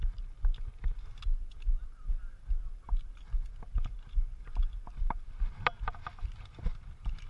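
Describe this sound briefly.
Low rumbling buffeting and rubbing noise on a body-worn GoPro's microphone, with scattered sharp clicks and scrapes.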